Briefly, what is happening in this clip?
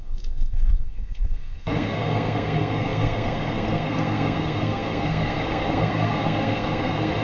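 Goodman gas furnace starting a heating cycle: after some clicking.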